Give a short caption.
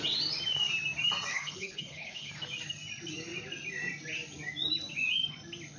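Small songbirds twittering.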